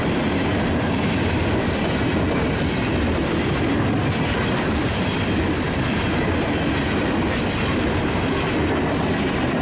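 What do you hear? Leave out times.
Long string of freight cars, open-top coal hoppers and gondolas, rolling past at a steady speed: the steel wheels clickety-clack on the rails over a continuous loud rumble.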